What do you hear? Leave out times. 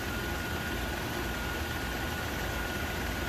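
1997 Ford F-250's 7.5-litre V8 running steadily with the newly replaced AC compressor engaged, heard close up in the engine bay.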